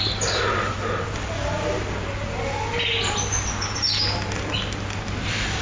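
Two-month-old domestic canary twittering (ngriwik): short chirps, then a run of thin, high notes that fall in pitch between about three and four and a half seconds in.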